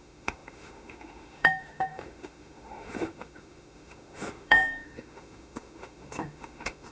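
Close-miked chewing of spicy seasoned raw gizzard shad salad, with scattered small clicks. Twice, about one and a half and four and a half seconds in, a utensil clinks against a plate and rings briefly.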